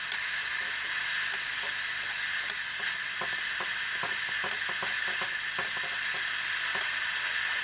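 Static hiss from an old wind-up radio's speaker as its AM tuning dial is turned between stations, with scattered clicks and crackles through it.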